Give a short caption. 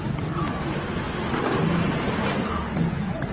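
Knife scraping scales off a large fish and knocking on a wooden chopping block, over street traffic: a vehicle engine running, horns honking and voices in the background.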